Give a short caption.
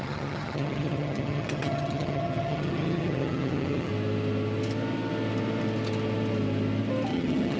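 Tractor engine under load, pulling a mulch finisher through the field.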